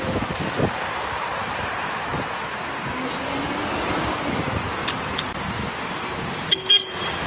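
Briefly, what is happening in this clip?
Street traffic.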